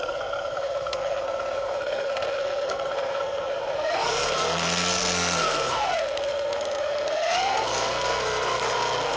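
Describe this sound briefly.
Herald Classic motorcycle engine running steadily at idle.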